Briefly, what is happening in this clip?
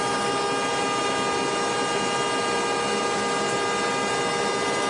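Industrial production machine running steadily, its large rotating drum turning: a loud, constant machine noise with several steady whining tones over it.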